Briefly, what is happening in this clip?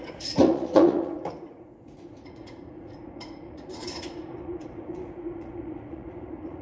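Metal hand tools and engine parts clinking and clunking as a mechanic works on the engine of a JCB machine during a top overhaul. The work is scattered sharp clinks with a few louder clunks and scrapes, over a steady low hum.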